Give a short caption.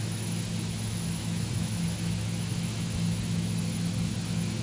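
Steady low drone of an engine or motor running.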